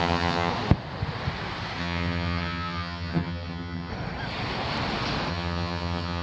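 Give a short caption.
Aerial fireworks shells bursting at a distance.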